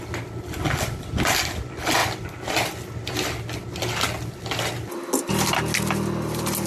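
Plastic wrapping crinkling and rustling in quick irregular crackles as it is slit with a utility knife and pulled apart by hand. Low steady tones come in about five and a half seconds in.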